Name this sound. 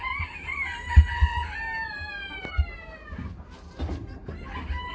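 rooster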